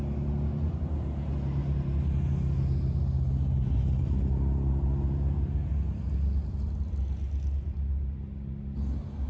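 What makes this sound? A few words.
car engine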